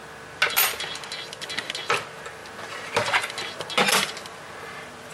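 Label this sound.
phone disassembly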